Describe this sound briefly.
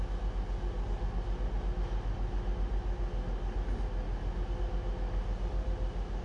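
A train's diesel engine idling steadily: a low, rapid pulsing with a steady hum above it.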